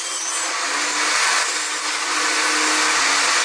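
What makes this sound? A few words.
table saw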